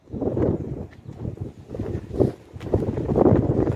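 Wind buffeting the microphone outdoors: a low, uneven rumble that starts just after the beginning and grows stronger in gusts toward the end.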